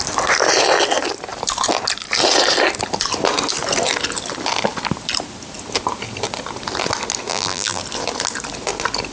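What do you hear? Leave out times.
Close-miked eating of black tiger shrimp: wet chewing, and the crackle of the shell being pulled apart and peeled by hand.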